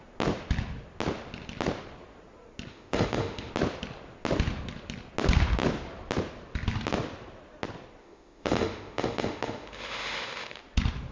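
Aerial fireworks shells bursting in an irregular string of about twenty sharp bangs, each trailing off in echo. A stretch of hissing crackle comes near the end.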